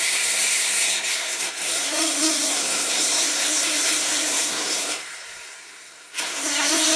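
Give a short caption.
Electric grinder running in long bursts, a steady motor whine under a hissing grinding noise.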